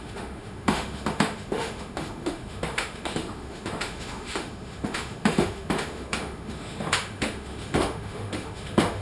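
Freestyle footbag run: quick, irregular taps and thuds of the footbag against the player's shoes, mixed with his footsteps and shoe scuffs on a hard floor, about three a second, beginning about a second in.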